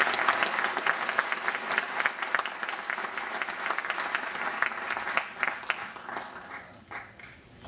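Audience applauding, dense at first, then thinning out over the last few seconds to a few scattered claps.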